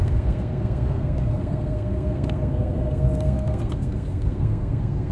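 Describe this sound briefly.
Car driving on a wet road, heard from inside the cabin: a steady low rumble of engine and tyres.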